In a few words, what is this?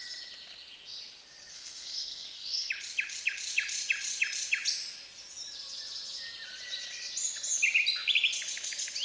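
nightingale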